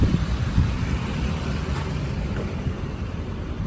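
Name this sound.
vehicle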